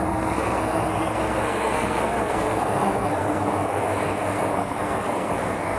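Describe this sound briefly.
Freight train hauled by blue locomotives running steadily past.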